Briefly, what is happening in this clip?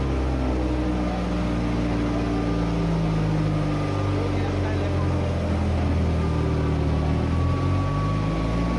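Tractor diesel engines running loud, revving up and dropping back several times in slow swells, with a crowd's voices mixed in.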